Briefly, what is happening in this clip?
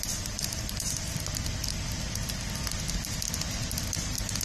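Campfire of dry sticks and twigs burning in a steel fire ring, crackling with frequent, irregular sharp pops.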